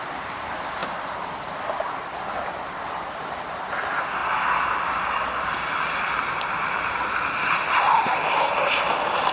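Car on a snowy road: a steady rush of tyre and engine noise that grows louder about three and a half seconds in as it approaches.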